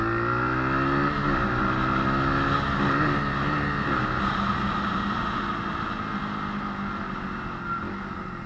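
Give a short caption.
Honda CRF80F dirt bike's small single-cylinder four-stroke engine being ridden: it accelerates through the gears, pitch climbing and dropping back at each shift.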